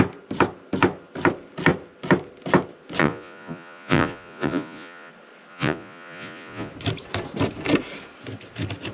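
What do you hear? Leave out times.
Kitchen knife chopping pineapple on a wooden cutting board.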